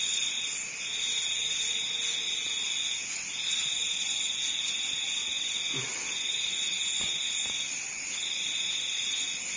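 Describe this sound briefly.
Insects chirring steadily.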